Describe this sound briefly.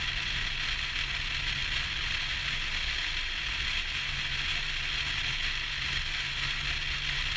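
Nissan Skyline ER34 driving at speed, heard through a camera mounted on the outside of the car: steady wind and road noise over the engine's low drone.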